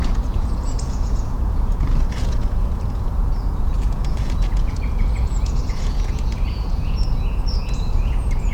08:15 Berlin, Königsheide, Teich - pond ambience
16 January 2022, ~08:00